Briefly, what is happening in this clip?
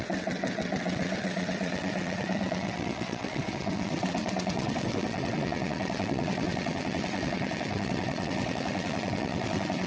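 Lister-type diesel engine driving a centrifugal irrigation water pump, running steadily with a fast, even beat of firing strokes.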